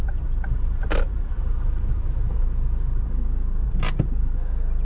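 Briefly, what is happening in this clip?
A car's engine and road noise heard from inside the moving car: a steady low rumble as it drives slowly.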